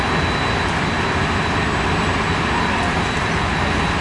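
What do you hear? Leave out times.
Running sound inside a JR West 223 series 2000 electric multiple unit motor car travelling steadily: an even rumble of wheels on rail with a low hum and a thin, steady high-pitched whine.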